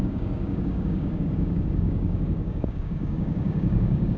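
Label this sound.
vehicle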